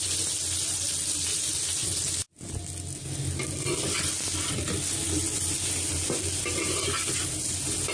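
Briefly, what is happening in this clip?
Pieces of green tomato sizzling as they fry in hot oil in a wok.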